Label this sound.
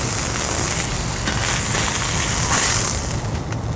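sizzling burger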